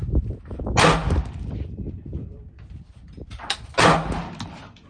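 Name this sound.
rifle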